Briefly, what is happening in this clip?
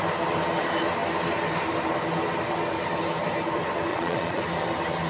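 Large electric band saw running steadily as a log is fed through the blade and ripped lengthwise.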